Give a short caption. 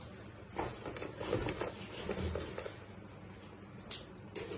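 Persian cat batting and pouncing on a small toy on a tile floor: irregular clicks, clatters and scrapes of the toy and claws on the tiles.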